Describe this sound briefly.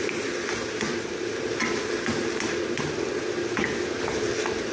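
Diced potatoes and red onions frying in a wok with a steady sizzle, while a wooden spatula stirs and scrapes against the pan with scattered small clicks.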